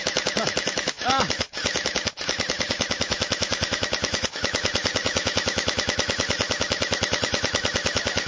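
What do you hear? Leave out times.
Electric gel blaster firing on full auto: a rapid, even stream of shots in long bursts with only a few brief breaks.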